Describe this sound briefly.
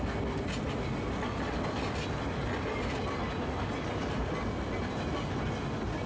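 Manx Electric Railway electric tram running along the track, heard from on board.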